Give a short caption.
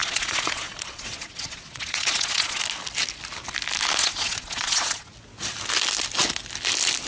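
Crunchy, textured slime squeezed, folded and pulled apart by hand, giving a dense run of crackling and crinkling.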